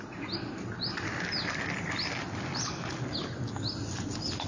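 A bird giving a short, high chirp over and over, about every two-thirds of a second, faint.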